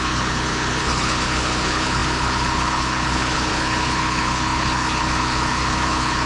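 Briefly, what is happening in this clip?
A small engine running steadily at a constant speed.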